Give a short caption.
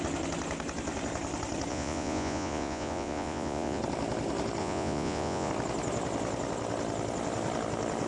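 Helicopter flying close by.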